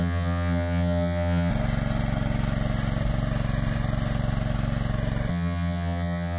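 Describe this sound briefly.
Kisankraft KK-IC-200P petrol inter-cultivator's small engine running steadily at a constant speed while its rotary tines till the soil.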